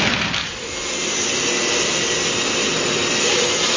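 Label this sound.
bandsaw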